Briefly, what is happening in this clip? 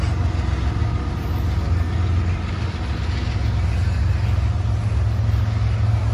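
Two BNSF freight trains passing close by: diesel locomotive engines running with a steady drone and steel wheels rumbling over the rails.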